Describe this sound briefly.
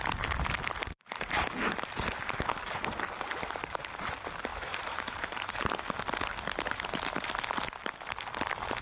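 Steady rain falling on the sea and the fishing boat, an even hiss of patter.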